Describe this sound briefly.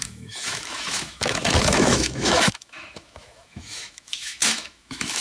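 Tissue paper rustling and crinkling as it is handled inside a cardboard shoebox, in several bursts.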